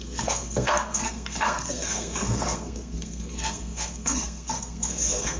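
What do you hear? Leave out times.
A spatula stirring farofa mix in a saucepan.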